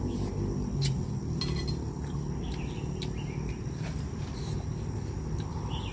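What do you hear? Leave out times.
Insects chirring steadily in a continuous high-pitched drone, with a few light clicks of a metal spoon against a plate.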